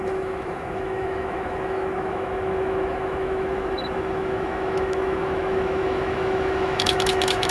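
DB class 152 electric locomotive and its intermodal freight train approaching: a steady hum and rumble that grows gradually louder, with a quick run of clicks near the end.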